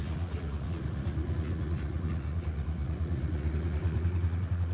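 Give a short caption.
Diesel locomotives of a coal train passing with a low engine rumble.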